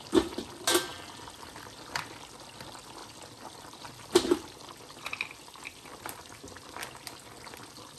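Pot of water boiling steadily, with a few sharp knocks and clinks over it; the loudest comes about four seconds in, and one half a second in rings briefly like metal.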